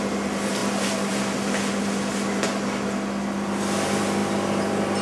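Steady low electrical hum with an even hiss underneath: room tone.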